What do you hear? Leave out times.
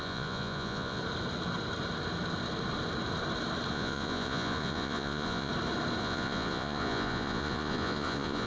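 A John Deere 9510 combine harvesting soybeans with a 618F flex platform header: steady engine and machinery noise that grows louder as the combine closes in.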